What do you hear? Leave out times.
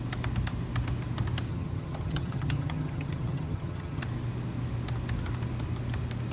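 Typing on a laptop keyboard: quick, irregular key clicks in steady runs, over a constant low background hum.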